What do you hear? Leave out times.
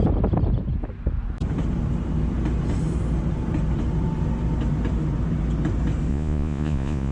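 DART Kinki Sharyo light rail train running past on the adjacent track.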